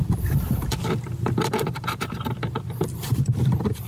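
Scattered light metallic clicks and rattles of small bolt hardware being handled: washers and nylock nuts on the bolts of an arch mounting-foot backing plate.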